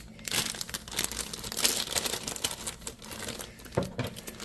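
Clear plastic bag crinkling in the hands as a packaged plush toy is handled, a steady run of irregular crackles.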